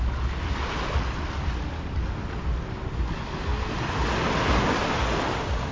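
Sea surf washing onto a beach, one wave swelling and washing in about four seconds in, with wind buffeting the microphone as a low rumble throughout.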